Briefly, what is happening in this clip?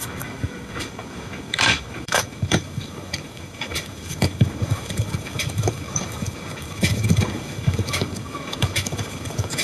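Hand-cleaning noises on a disassembled Nokia C2-01: scattered small clicks and taps of plastic parts and a brush handled on a silicone mat.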